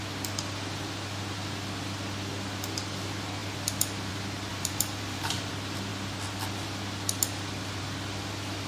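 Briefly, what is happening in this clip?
Computer mouse clicking faintly about a dozen times at irregular intervals, many of the clicks in quick pairs, over a steady low hum.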